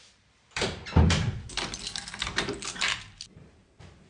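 A door being handled: a low thump about a second in, then a quick run of clicks and rattles from the latch and handle that dies away before the end.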